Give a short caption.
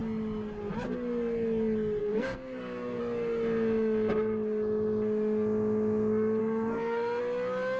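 Ferrari 458's flat-plane V8 with a Brilliant aftermarket exhaust, heard on board at full throttle.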